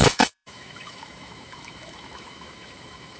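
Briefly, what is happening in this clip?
A TV-static glitch transition effect.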